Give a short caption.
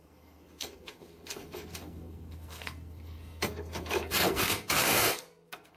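Bolts, washers and a steel frame bracket clinking and knocking as they are handled and fitted to a garden tractor frame, with several louder bursts of work noise.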